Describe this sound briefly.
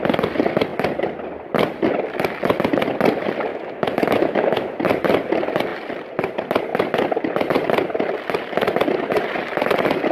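Fireworks display of multi-shot firework batteries: a rapid, unbroken string of launch shots, bursts and crackling.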